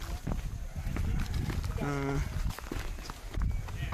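Footsteps walking uphill on a dirt and stone footpath, an irregular run of scuffs and treads. A short voice sound comes about halfway through.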